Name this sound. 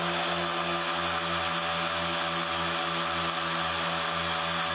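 quadcopter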